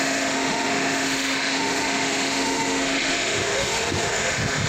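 GAZelle light truck's engine idling steadily, a level hum with a few steady tones in it. A few soft low thumps come near the end.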